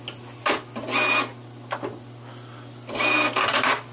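Lexmark Z715 inkjet printer's mechanism running in two short bursts, about half a second in and again near the end, with a click before the first. It shows the printer is powered on even though the computer reports that it cannot communicate with it.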